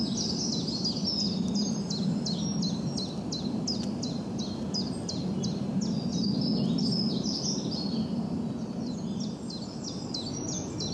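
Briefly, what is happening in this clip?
Songbirds singing, with fast repeated chirps and trills throughout, over a steady low rumble.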